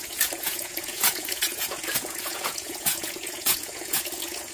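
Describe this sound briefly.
Steady trickle of water running into a pond.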